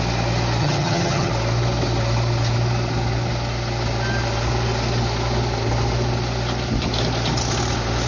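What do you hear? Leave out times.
Heavy diesel machinery engine running steadily at a constant speed, with a few brief knocks and clanks over it as a backhoe loader loads mud into a tractor trailer.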